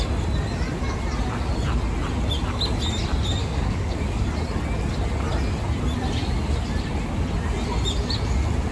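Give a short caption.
Outdoor ambience.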